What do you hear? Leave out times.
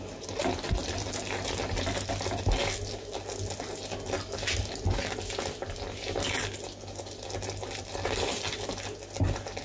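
A plastic spoon stirring gnocchi through a thick cream sauce in a non-stick frying pan: irregular scrapes and knocks of the spoon against the pan, over a low steady hum.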